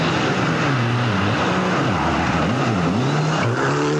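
Rally car engine at full effort, its revs rising and falling sharply several times in quick succession, then holding a steady high note near the end, over tyre and road noise.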